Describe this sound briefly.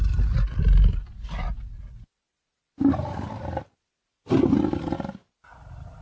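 Leopard calling.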